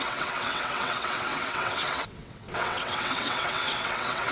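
Mini metal lathe running with a steady whine while a carbide tool takes a light cut across the face of a mild steel part. The sound drops away for a moment a little past halfway, then picks up again.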